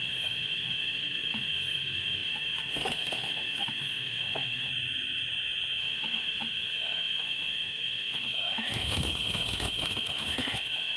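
Pied bushchat's wings beating in a short flurry of flaps and scuffles about eight and a half seconds in, as the bird flies off its perch in a plastic basket cage. A steady high-pitched hum runs underneath, with faint light ticks.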